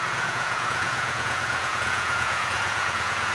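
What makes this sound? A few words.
motorcycle engine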